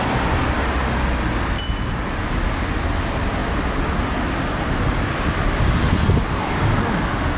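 Steady city street noise heard from a moving bicycle: car traffic mixed with wind rushing over the microphone as a low rumble. A short high tone sounds once about one and a half seconds in.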